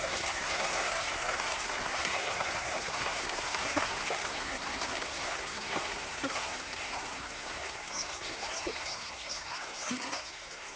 Oud-Heverlee, Belgium - The Nethen river
The Nethen river flowing quietly in a small and bucolic landscape. The funny fact is that this recording is made on the linguistic border, north speaking dutch, south speaking french.
29 March